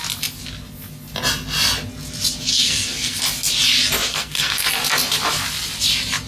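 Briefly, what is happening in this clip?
Paper rustling.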